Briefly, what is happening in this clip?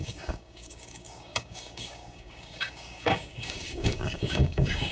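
Knife work and hand handling of a skinned muskrat carcass on a towel-covered countertop: scattered light clicks and soft thuds as the meat is cut and turned.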